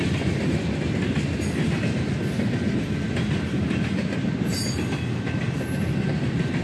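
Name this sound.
freight train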